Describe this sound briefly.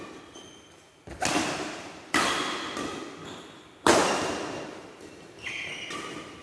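Badminton rally.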